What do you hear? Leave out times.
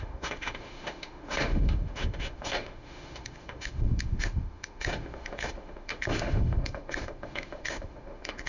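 A fire steel (ferrocerium rod) struck over and over with its scraper, a short rasping scrape each time at irregular intervals, with some dull knocks. The rod is brand new and still coated, and the strikes are not lighting the olive-oil-soaked cotton pad.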